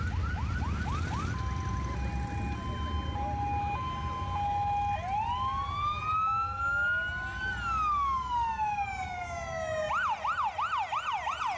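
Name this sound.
siren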